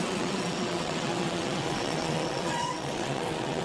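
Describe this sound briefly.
A locomotive-hauled passenger train running on the rails, giving a steady rumble of wheels and coaches.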